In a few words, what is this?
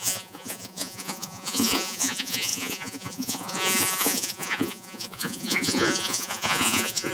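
sizzling meat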